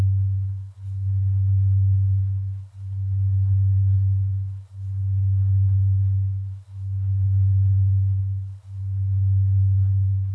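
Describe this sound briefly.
Low sine tone near 100 Hz, a delta brainwave-entrainment (binaural beat) sleep tone.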